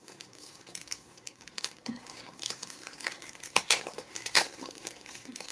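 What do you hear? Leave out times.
Plastic toy packaging crinkling and tearing in irregular sharp crackles as it is worked open by hand.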